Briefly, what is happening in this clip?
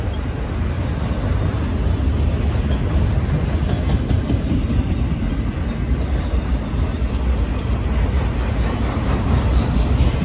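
Freight train of multilevel autorack cars rolling past: a steady rumble of steel wheels on rail.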